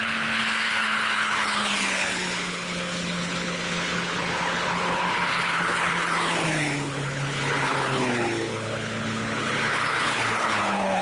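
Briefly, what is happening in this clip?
Several cars driving past at speed one after another, engines under hard acceleration. Their pitch climbs and steps through gear changes.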